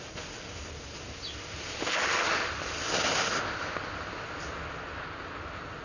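Novelty firework tanks going off: a sudden loud rushing hiss of sparks about one and a half seconds in, a second smaller burst a second later, then a quieter steady fizz as they keep spraying sparks and smoke.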